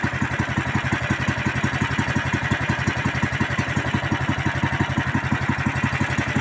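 Engine of an Uragan Taiga pushing-type motor tug idling steadily, an even low putter of about seven beats a second.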